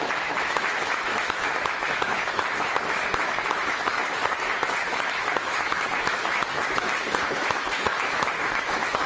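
Audience applauding steadily, a dense clatter of many hands clapping at the end of a stage performance.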